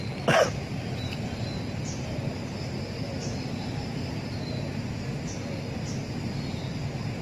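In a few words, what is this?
ambience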